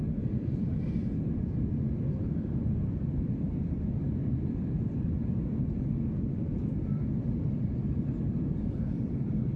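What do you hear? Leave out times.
Airbus A320 cabin noise in flight after takeoff: the engines and airflow make a steady, deep drone, with a faint steady whine above it. Heard from a window seat over the wing.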